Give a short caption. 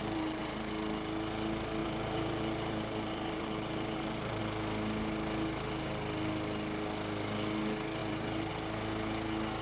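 Small four-stroke lawn mower engine, fed on gasoline vapor from a bubbler vaporizer instead of liquid fuel, catches at once.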